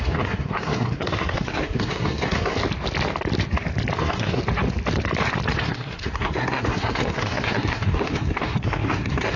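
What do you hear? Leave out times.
Mountain bike rattling and clattering over a rocky dirt trail, its tyres running on loose stones.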